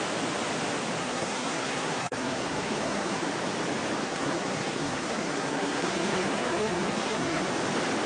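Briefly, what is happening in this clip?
Loud, steady rushing roar of a muddy flood torrent, a river swollen by a mudslide.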